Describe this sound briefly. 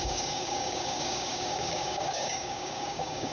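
Wooden spatula stirring and tossing sauce-coated fried fish pieces in a nonstick wok.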